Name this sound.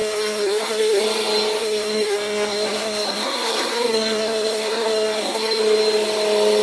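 vacuum cleaner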